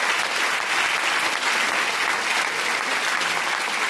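Audience applauding, with sharper claps standing out at a steady beat of nearly three a second.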